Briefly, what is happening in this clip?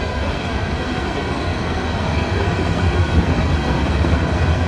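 Open-top hopper cars of a freight train rolling past, a steady rumble of steel wheels on rail with several steady high-pitched tones running over it.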